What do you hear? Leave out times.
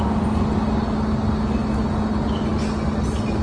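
Steady mechanical hum with a low rumble, heard from a moving Ferris wheel gondola.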